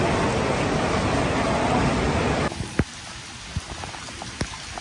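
A loud, even rushing noise of water that cuts off abruptly about two and a half seconds in. It gives way to quieter heavy rain falling on a flooded road, with single drops striking close by.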